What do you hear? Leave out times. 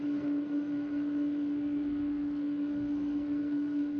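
A loud, steady mechanical drone: one low hum with a fast flutter in it, a few fainter steady tones above, and an even haze of noise underneath.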